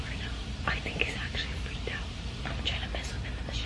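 A woman whispering to the camera, over a steady low background hum.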